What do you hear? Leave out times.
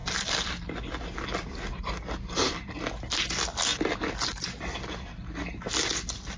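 Close-up biting and chewing of a raw green pepper stuffed with hot chillies: irregular, crisp wet crunches as the flesh is bitten and chewed, the first bite the loudest.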